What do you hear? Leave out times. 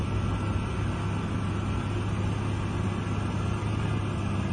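Heavy diesel dump truck engine running steadily.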